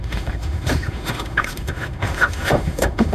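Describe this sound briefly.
Scattered clicks and rustles of hands working rubber hoses and plastic wire loom in a car engine bay.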